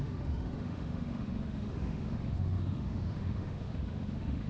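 Motor scooter and car engines idling and creeping in a dense traffic jam, a steady low rumble.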